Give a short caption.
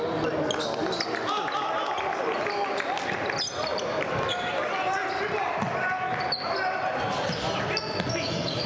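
A basketball being dribbled and bouncing on a hardwood court, with many short knocks and clicks from the play. Players' and spectators' voices mix in throughout, echoing in a large gym.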